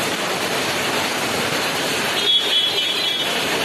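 Heavy rain falling, a steady even hiss. A brief high-pitched tone cuts in about two and a half seconds in.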